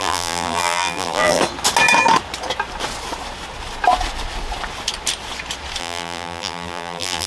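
Stainless steel bowls and plates clinking and knocking together as they are handled and set down, with a cluster of ringing metal clatters about one and a half seconds in and a single clink about four seconds in.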